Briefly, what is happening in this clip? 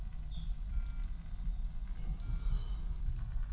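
A man urinating onto the floor.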